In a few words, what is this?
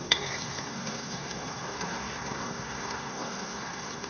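sizzling fat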